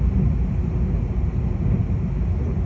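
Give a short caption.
Steady, loud low rumble of a vehicle travelling at speed, heard from inside it, with uneven low buffeting on the microphone.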